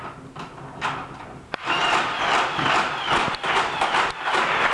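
Nerf Vulcan belt-fed foam-dart blaster firing on full auto: a single click, then from about two seconds in a rapid, loud mechanical clatter as the belt feeds through.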